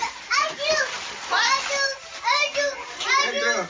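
Young children's high-pitched voices: short squeals and calls about once a second, arching up and down in pitch, without clear words.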